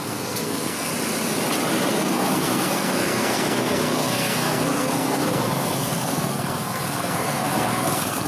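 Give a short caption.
A small motor engine running steadily, its pitch shifting slightly now and then.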